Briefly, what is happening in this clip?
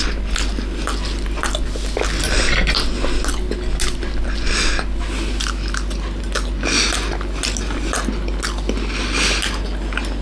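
A man chewing oven-baked Findus Pommes Noisettes potato balls close to the microphone, with many small irregular clicks of the mouth as he eats.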